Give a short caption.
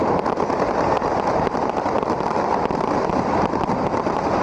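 Aerial fireworks going off in a dense, continuous barrage, with bursts and crackling packed so close together that they run into one loud, unbroken din.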